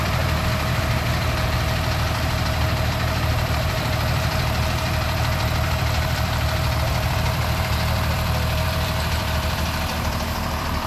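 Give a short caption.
Fire engine's diesel engine idling steadily: a low, even rumble with a steady hum above it.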